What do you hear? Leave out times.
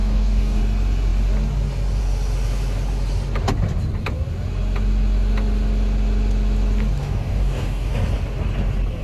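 Hydraulic excavator's diesel engine and hydraulics heard from inside the cab.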